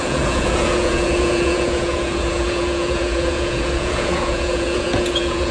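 Steady mechanical hum of running machinery, one even tone under a noisy haze, with a single sharp click about five seconds in.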